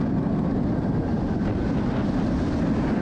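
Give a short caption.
Alpengeist, a steel inverted roller coaster, running at speed through its drop and inversions: a loud, steady rumble of the train on the track mixed with a heavy rush of air over the ride camera.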